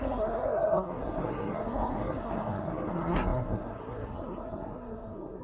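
Loud low roar of heavy typhoon surf and wind buffeting the microphone, easing off in the last couple of seconds. A person's drawn-out high shout rises and holds in the first second.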